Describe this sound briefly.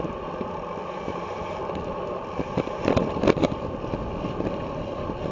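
Wind rushing over the microphone of a bicycle-mounted camera, with road noise at racing speed. Occasional short knocks come as the bike jolts on the road surface.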